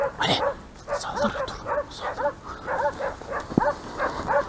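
Boar-hunting dogs barking continuously, faint and far off, about three quick barks a second: a pack giving tongue on a wild boar.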